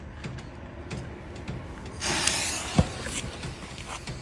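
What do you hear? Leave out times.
Clicks of a handheld lighter being struck.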